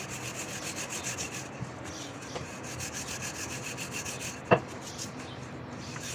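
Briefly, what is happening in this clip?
Wooden rolling pin rolling gözleme dough thin on a granite countertop: a steady rubbing that swells and fades with the back-and-forth strokes.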